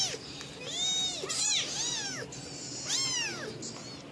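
Young kittens mewing over and over, high thin cries that rise and fall in pitch, roughly two a second, some overlapping at different pitches.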